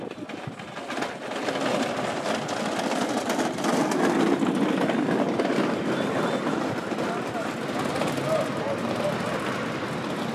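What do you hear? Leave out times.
Busy city street ambience.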